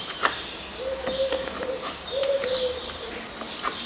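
Two drawn-out pigeon coos, the first about a second in and the second just after two seconds. There is a sharp click about half a second in, and faint high chirps.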